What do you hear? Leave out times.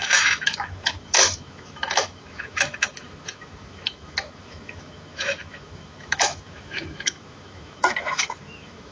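Irregular clicks and light knocks of plastic toy-train parts being handled and snapped together, with small screws tapping on the table.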